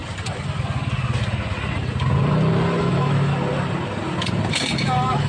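Steady low rumble of a motor vehicle engine in the background, growing louder around the middle as it passes, with faint background voices. A few sharp clicks cut through, the loudest about four and a half seconds in.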